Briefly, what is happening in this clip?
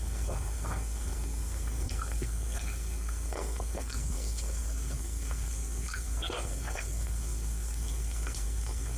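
Close-miked eating.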